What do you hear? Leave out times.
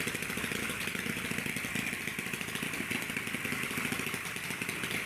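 Small handmade petrol engine running steadily while driving its homemade cart along the road under the cart's own weight.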